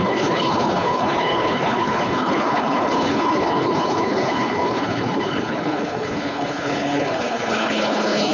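Articulated electric tram pulling into a stop: rumbling wheels on rail under a steady electric whine from its traction drive. In the last few seconds the whine drops in steps as the tram brakes to a halt.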